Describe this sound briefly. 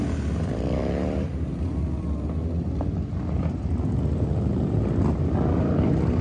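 Motorcycle engines revving hard over and over during street burnouts.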